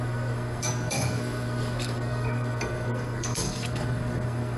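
Hand wrenches clinking against the steel grips of a torsion testing machine as the specimen is tightened: a few sharp metallic clinks about a second in and again past three seconds, over the steady low hum of the machine, which is switched on.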